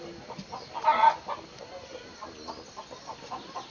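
A chicken calling once, loud and short in two quick parts about a second in, over faint scattered chirping in the background.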